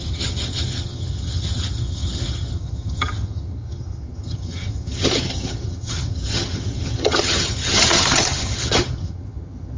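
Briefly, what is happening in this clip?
A plastic bag crinkling and rustling as kitchen scraps and vegetable peels are emptied out and handled.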